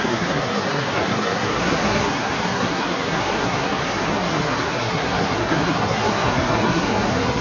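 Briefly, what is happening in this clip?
Sea surf breaking against a rocky breakwater, a steady rush of waves.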